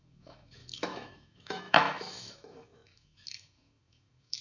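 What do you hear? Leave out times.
Eating rice and egg curry by hand: fingers squishing food on the plate and in the curry bowl, with chewing and wet mouth sounds.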